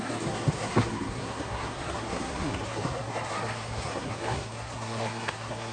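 Lake water lapping and trickling against the rock, with small splashes and a faint steady low hum underneath.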